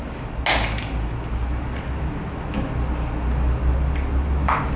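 Two sharp clicks from a flat iron's plates snapping shut on hair, one about a second in and a softer one near the end, over a low steady hum.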